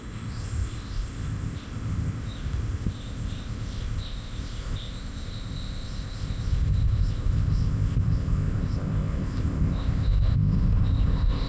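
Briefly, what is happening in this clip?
Outdoor summer ambience: insects drone steadily at a high pitch.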